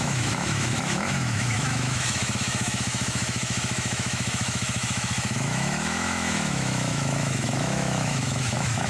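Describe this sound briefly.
Dirt bike engine revving up and down again and again as its rear wheel spins in a muddy creek crossing while riders push the bike up the bank.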